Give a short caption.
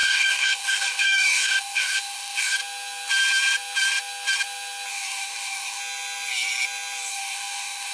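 Belt grinder running with a steady whine while a plum-wood hatchet handle is pressed against the abrasive belt, the sanding scrape coming and going as the wood is worked.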